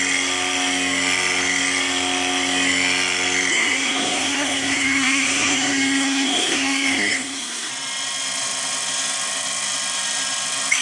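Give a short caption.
CNC milling machine cutting a circular pocket in an aluminium plate with an end mill by circular interpolation: a steady spindle whine over a loud cutting screech.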